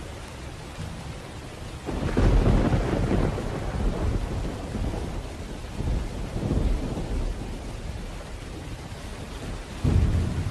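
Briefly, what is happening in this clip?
Heavy rain falling steadily, with thunder.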